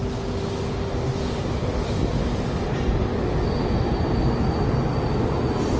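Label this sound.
train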